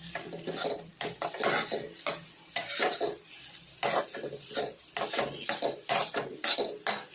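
A spatula stirring and scraping sliced bitter gourd and onions against a nonstick frying pan, in quick irregular strokes that stop abruptly near the end.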